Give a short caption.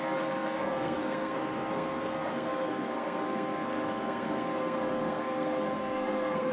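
Bosch stand mixer's electric motor running steadily with a hum and whine, beating sticks of butter in the bowl.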